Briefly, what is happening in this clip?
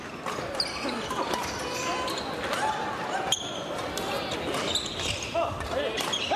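Badminton rallies in a busy, echoing sports hall: court shoes squeaking on the wooden floor, with sharp racket strokes on shuttlecocks and a steady background of many voices.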